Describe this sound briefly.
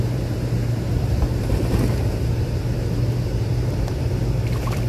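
A steady low mechanical hum.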